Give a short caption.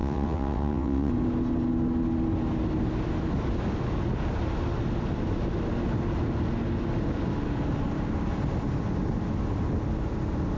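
Sea-Doo personal watercraft engine running steadily at cruising speed, with wind noise on the microphone.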